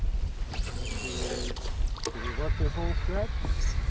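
Steady low rumble of wind and moving water on the microphone, with a faint voice talking quietly and one sharp click a little after two seconds in.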